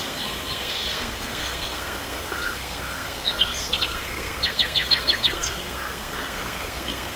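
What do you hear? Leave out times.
Birds singing.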